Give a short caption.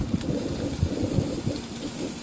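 Sliced beef, onions, green peppers and mushrooms sizzling on a hot flat-top griddle.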